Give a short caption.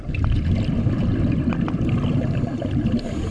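Scuba regulator breathing heard underwater: surges of bubbling exhaled air alternating with the hiss of inhalations, over several slow breaths.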